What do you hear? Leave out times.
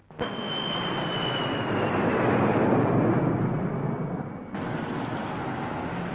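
Jet airliner passing overhead, a high whine over its noise falling slowly in pitch.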